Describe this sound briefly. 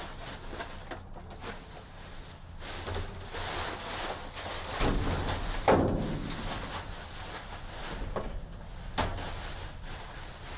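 Plastic bags rustling and crinkling as items are stuffed into a plastic shopping bag, with knocks and clunks of trash shifting in a dumpster. One sharp knock.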